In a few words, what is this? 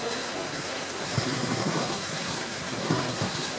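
surf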